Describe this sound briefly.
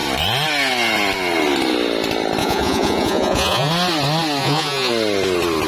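Husqvarna 3120 XP large-displacement two-stroke chainsaw cutting through a log at full throttle, its pitch wavering under load.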